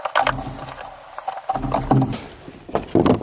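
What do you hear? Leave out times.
New panel air filter being pushed and worked into a plastic airbox, with scattered plastic knocks, scrapes and clicks.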